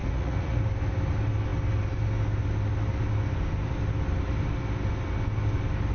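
Fast passenger ferry's engines running with a steady, loud low drone, heard from inside the enclosed passenger cabin.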